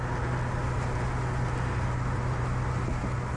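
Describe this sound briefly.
Steady road noise from inside a moving car: tyre and engine drone with a strong low hum.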